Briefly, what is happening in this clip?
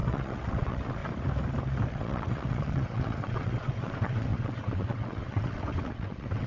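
A moving vehicle's engine runs steadily under road noise, heard from its side window.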